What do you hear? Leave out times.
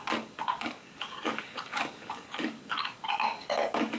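Ice cubes being chewed and crunched close to the microphone, mixed with clinks of ice against a glass as a straw stirs it, in quick irregular runs.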